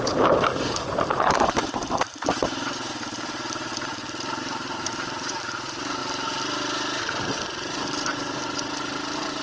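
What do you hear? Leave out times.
Off-road motorcycle engine running at low revs.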